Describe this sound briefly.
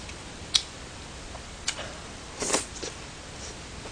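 Sounds of eating: wooden chopsticks clicking and tapping against plastic takeout trays in irregular sharp taps, with a few longer chewing and slurping sounds from noodles and cutlet.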